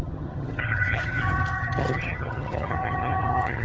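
A vehicle running with a steady low hum. Twice over it comes a steady chord of several held tones, each lasting under a second and about two seconds apart.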